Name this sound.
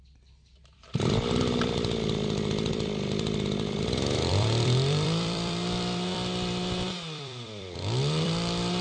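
brushcutter engine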